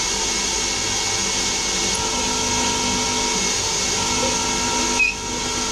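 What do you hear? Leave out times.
CNC lathe spindle running steadily at 3000 rpm with a steady whine over a hiss, while a twist drill feeds into a 2011 aluminium bar.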